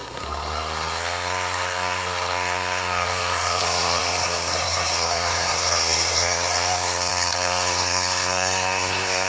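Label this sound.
engine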